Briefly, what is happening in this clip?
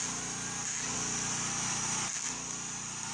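Homelite electric chainsaw running steadily as it cuts through a big cedar trunk.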